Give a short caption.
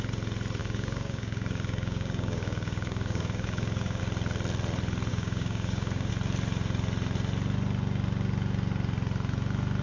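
Engine of a remote-controlled tracked mower running steadily while it cuts into tall grass, a constant low drone whose level barely changes.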